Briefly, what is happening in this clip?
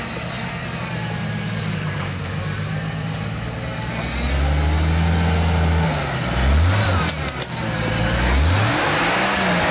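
Off-road 4x4 truck engine revving up and down again and again as it works through a muddy rut, with a brief clatter late on.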